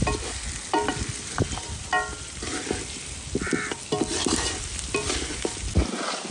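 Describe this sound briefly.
Goat trotters and spice masala sizzling in ghee in a kadhai while being stirred, with repeated scrapes and knocks of the stirring spoon against the pan. This is the bhuna stage, where the trotters are roasted with salt, turmeric and red chilli.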